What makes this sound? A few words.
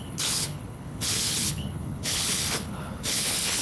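spray can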